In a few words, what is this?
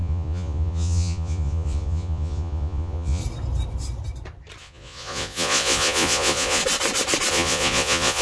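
sandpaper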